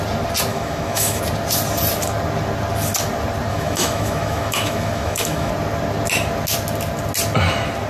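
Close-up eating sounds from a crab-leg and sausage seafood boil: about a dozen sharp, irregular clicks and smacks of lips, licked fingers and shell, one near the end with a duller thud to it.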